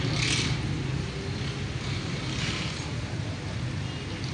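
Steady roadside traffic noise with a low hum underneath, and two brief hisses, about half a second in and again near three seconds in.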